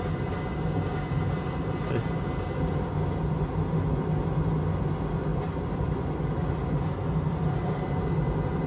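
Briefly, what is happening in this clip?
Steady low hum and hiss of running bench equipment, with a faint steady high whine.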